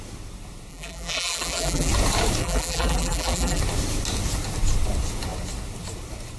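A hand hex driver turning a bolt into a Harley-Davidson Twin Cam 88's chrome transmission side cover: a quick run of small metal clicks and scrapes that starts about a second in and tails off near the end.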